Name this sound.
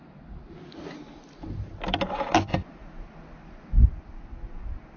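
air rifle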